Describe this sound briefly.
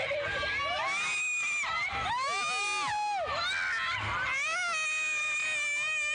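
Several women on an amusement park ride screaming and shrieking, with laughter mixed in: high-pitched, overlapping screams that rise and fall.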